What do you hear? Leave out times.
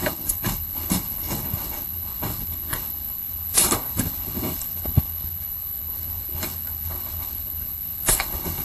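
Side cutters snipping plastic zip ties off a refrigerator's wire harness: a few sharp, separate clicks.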